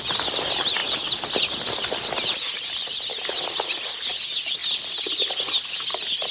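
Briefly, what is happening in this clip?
Many newly hatched chicks peeping at once: a steady stream of short, high, falling chirps overlapping one another.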